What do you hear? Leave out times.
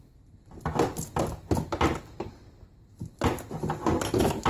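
Small child handling a plastic toy against a toy chest, rattling and knocking it in three bursts of quick clatter.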